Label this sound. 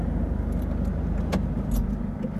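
car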